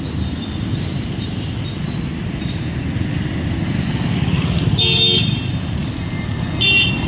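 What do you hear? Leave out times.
Road traffic rumbling steadily.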